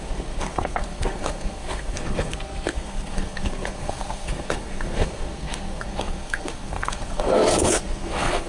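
Close-up chewing of strawberries and yogurt, with small wet clicks and crunches and the spoon scraping the glass bowl. About seven and a half seconds in there is a louder wet burst as a spoonful goes into the mouth.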